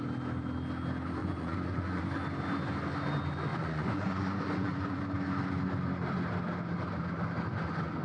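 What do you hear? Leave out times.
VW Golf 3's VR6 single-turbo engine pulling at motorway speed, heard inside the cabin over steady road and wind noise.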